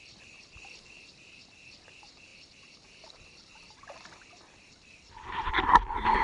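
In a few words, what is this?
insects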